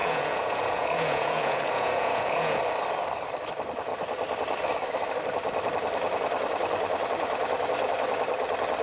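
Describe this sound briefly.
Motorcycle engine running steadily close to the microphone, a fast even pulsing, with street traffic around it.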